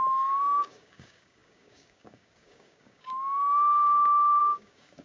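A person whistling two long, steady notes, each gliding slightly upward; the first ends about a second in, the second follows about two seconds later.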